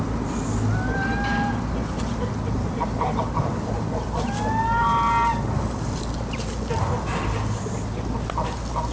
Via 1° Maggio, Bernate VA, Italia - Oche e un gallo presso un ruscello